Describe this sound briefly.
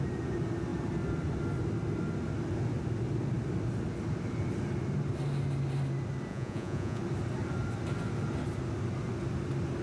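Siemens S70 streetcar heard from inside while under way: a steady rumble of the running gear on the rails, with drive-motor whines that slowly change pitch as the car's speed changes.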